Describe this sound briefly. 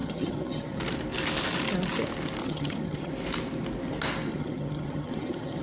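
Thin plastic piping bag crinkling and rustling as it is handled while being filled with soft plaster-and-glue paste, with scattered small clicks.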